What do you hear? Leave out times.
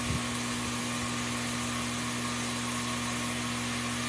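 A steady mechanical hum, an even low drone with a higher tone above it, like a small electric motor running.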